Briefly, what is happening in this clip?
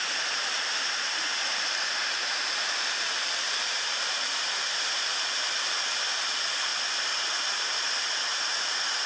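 Waterfall pouring: a loud, steady rush of falling water that does not change.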